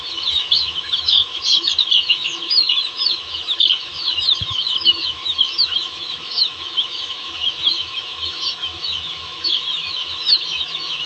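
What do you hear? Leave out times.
A large flock of chicken chicks peeping without a break: a dense chorus of short, high cheeps that slide downward in pitch.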